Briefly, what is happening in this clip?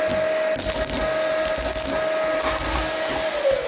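Small kitchen knife paring the hard skin off a winter squash.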